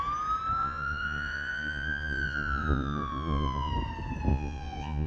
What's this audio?
Sound effects > Vehicles
VEHSirn-Samsung Galaxy Smartphone Police Siren, Going Off Nicholas Judy TDC
A police siren going off.
ambulance, fire-truck, going-off, off, Phone-recording, sounding-off